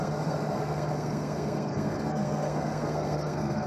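Optical lens edger running as its bevel wheel cuts a polycarbonate prescription lens, with water spraying onto the lens to wash away debris in the final seconds of the cut. A steady, even noise over a constant low hum.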